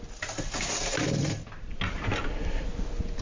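Light clicks and scratchy rustles of hands handling tools and wood, with a longer scratchy stretch about half a second in.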